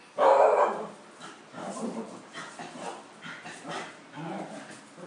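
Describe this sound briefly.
Parson Russell Terrier barking.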